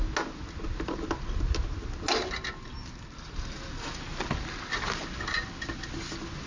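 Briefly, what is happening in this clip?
Stock exhaust silencer of an Aprilia Tuareg 660 being twisted and worked off its link pipe by hand.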